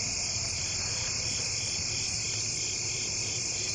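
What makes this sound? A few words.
insects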